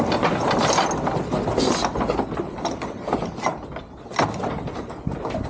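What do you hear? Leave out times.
Continuous clattering and rattling, dense with small knocks, starting suddenly.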